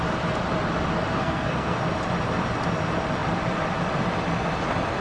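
Steady cabin noise of a Cessna Citation XLS business jet on final approach: its twin turbofan engines and the airflow over the airframe, with gear and flaps extended, heard from inside as an even rush with a low hum beneath it.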